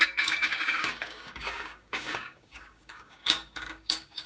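Metal and plastic jar lids clattering as they are pulled apart and set down one by one on a wooden table. A dense rattle in the first second, then a string of separate clicks and taps.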